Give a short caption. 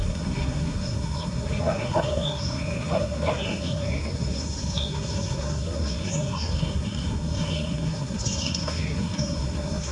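Wild ducks calling: many short high chirps and a few dry rattling calls.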